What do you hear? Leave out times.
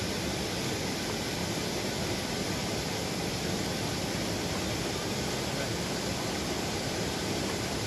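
Steady, unbroken rush of a small waterfall pouring over a rock ledge into a pool.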